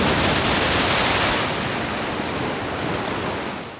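A large ocean wave breaking: a loud rush of surf, strongest in the first second and a half, then easing and fading out near the end.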